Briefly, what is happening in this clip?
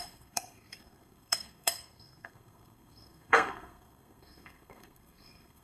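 Metal spoon clinking and scraping against a small glass jar while scooping out tutti-frutti, with a string of sharp, irregularly spaced clinks.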